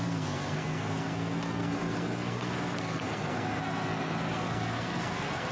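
Diesel locomotive engine running with a steady low hum whose pitch wavers slightly, with a few faint clicks over it.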